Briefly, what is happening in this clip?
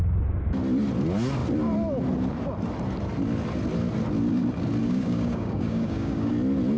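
Dirt bike engine being ridden off-road, its pitch rising and falling over and over as the throttle is worked.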